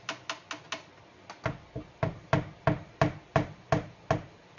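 Koblenz espresso machine's body being knocked repeatedly to shake loose leftover coffee grounds: light quick taps at first, then about a dozen heavier knocks, roughly three a second.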